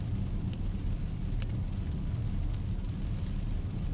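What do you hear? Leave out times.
Steady low rumble of a car's tyres and engine heard from inside the cabin while driving on a wet road in the rain.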